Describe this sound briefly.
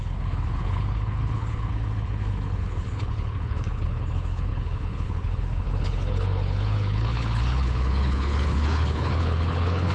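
Small-displacement motorcycle engine running steadily while riding.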